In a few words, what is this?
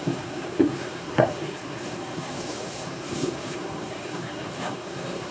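crinkling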